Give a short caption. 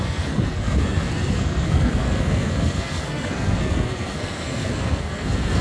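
Strong wind buffeting the microphone in gusts, over rough storm waves splashing against a pier's pilings.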